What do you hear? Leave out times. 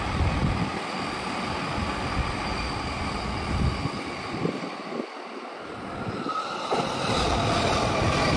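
Electric commuter trains running through a busy station, a steady rumble of wheels on rails.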